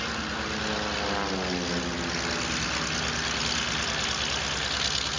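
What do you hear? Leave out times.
F4U-4 Corsair's 18-cylinder Pratt & Whitney R-2800 radial engine and propeller running at taxi power as the fighter rolls along the runway.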